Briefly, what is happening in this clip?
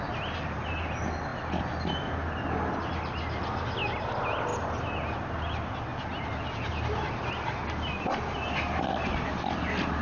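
Two small Maltese dogs playing chase, making short, sharp vocal sounds in scattered bursts.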